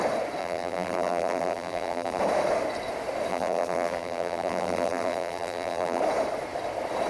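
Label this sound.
waves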